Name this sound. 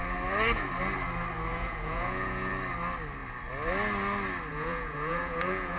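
snowmobile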